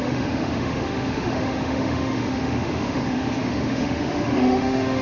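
Mobile crane's engine running steadily, a continuous low hum.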